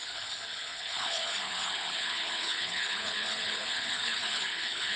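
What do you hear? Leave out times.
Hydraulic diamond-blade concrete saw cutting into a concrete foundation wall: a steady hissing whine of the blade in the concrete, its pitch wavering up and down as the cut goes on.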